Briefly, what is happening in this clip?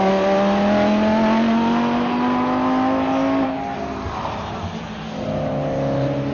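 Race cars passing one after another at speed, their engines revving up with rising pitch and dropping at each gear change. The engine noise is loud and continuous, briefly quieter between cars.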